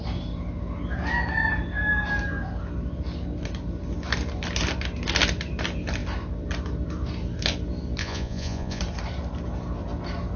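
A rooster crows faintly about a second in, one short call. From about three and a half seconds in comes a run of light clicks and plastic rustling as cornstarch is scooped with a plastic spoon from its bag into a bowl.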